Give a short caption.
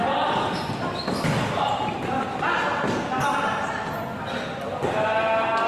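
Futsal match in an echoing indoor hall: players and onlookers shouting over the thuds of the ball being kicked and bouncing on the court.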